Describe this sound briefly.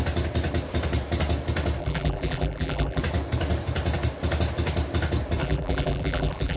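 1993 Harley-Davidson Fat Boy's air-cooled Evolution V-twin idling steadily with its loping 'potato-potato' beat, a rapid run of uneven exhaust pulses.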